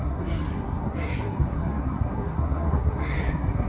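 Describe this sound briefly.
Crows cawing: six short, harsh caws at uneven intervals over a steady low rumble.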